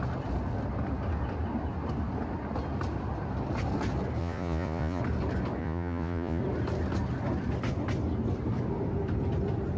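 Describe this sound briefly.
A 12-inch gauge miniature train running along its track, heard from an open passenger carriage: a steady rumble of wheels on rail, with irregular sharp clicks and clacks as the wheels pass over rail joints and points.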